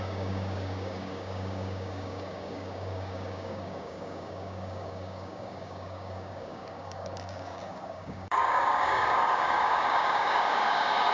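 A diesel multiple unit's engine drones with a steady low hum that slowly fades as the train pulls away. About three quarters of the way through, this switches abruptly to a much louder Class 158 diesel multiple unit approaching and running in alongside the platform, with loud engine and wheel noise.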